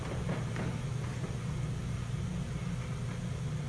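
Steady low room hum with faint hiss, and a brief faint rustle about half a second in.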